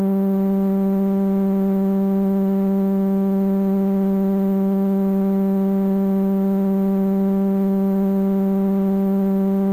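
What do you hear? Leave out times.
Steady electrical hum in the audio line of a video playback with no signal: a low buzzy tone with a ladder of higher overtones that never changes. There is no programme sound, only the hum of the playback and capture chain.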